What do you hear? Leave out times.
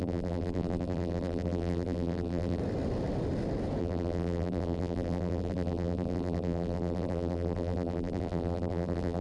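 Steady rush of wind and road noise from a motorcycle cruising at speed on a paved road, wind buffeting the camera's microphone, with no distinct engine note standing out.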